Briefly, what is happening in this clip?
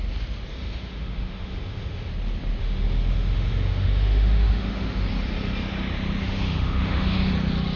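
Jet airliner's twin engines at takeoff power as it rolls down the runway and lifts off.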